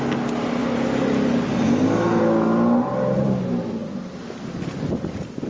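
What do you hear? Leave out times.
A car engine running close by.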